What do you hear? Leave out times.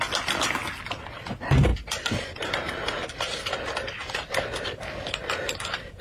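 Close-up eating sounds: sipping and slurping a thick corn porridge from glass cups.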